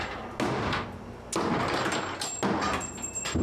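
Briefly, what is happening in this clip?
Hammer blows knocking apart wooden wall cabinets.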